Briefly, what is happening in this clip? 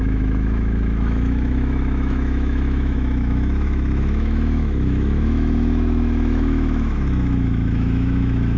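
BMW R1250 GS's boxer-twin engine running under way.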